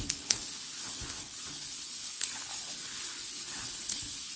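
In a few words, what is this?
plastic wrap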